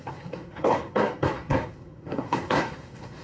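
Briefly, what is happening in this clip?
Rummaging in and opening a cardboard box of clothes: a string of short knocks and rustles.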